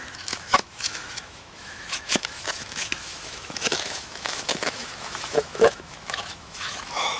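Steel spade driven into stony soil by foot and levered, with scraping and a series of sharp, irregular knocks and clinks as the blade meets buried debris.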